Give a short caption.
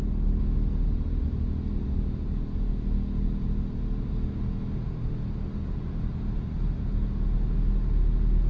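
Automatic car wash machinery heard from inside the car: a steady low motor hum and rumble.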